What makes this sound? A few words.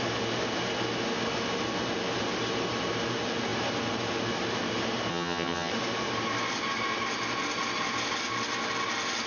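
bandsaw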